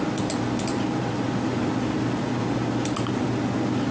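A few light clicks of a computer mouse button in the first second and a quick pair about three seconds in, over a steady low hum of room tone.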